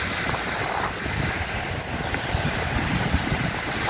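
Sea waves washing and breaking against a rocky shore, with wind buffeting the microphone in uneven low rumbles.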